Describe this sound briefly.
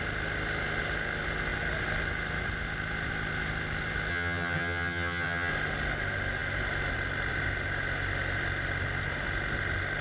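BMW R1200R LC's boxer-twin engine running steadily under way, heard from on the bike with constant wind rush.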